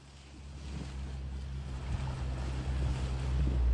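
Wind buffeting the microphone and choppy lake water washing against a moving canoe, over a steady low hum. The sound grows gradually louder.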